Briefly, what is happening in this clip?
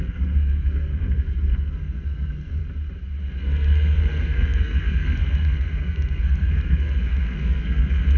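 Steady low rumble of wind and road noise from a camera mounted on the hood of a moving car, with tyre hiss on wet pavement.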